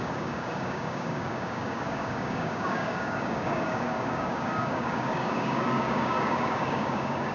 Soundscapes > Urban
Late afternoon in my neighborhood. Thunder is very rare here, so it was nice to capture one, about 20 minutes later it starts to rain. Various people go about their day with a constant stream of traffic as always.
field-recording, cars, rain, ambience, city, street, thunder, noise, vehicles, traffic, urban